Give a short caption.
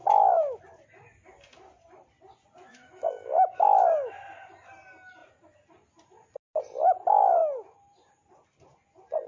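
Male spotted dove cooing, its territorial call to a rival.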